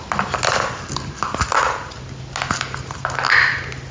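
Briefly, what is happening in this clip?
Small plastic slime containers being handled and their lids pried and snapped open: a string of sharp plastic clicks, cracks and crinkles with short gaps between.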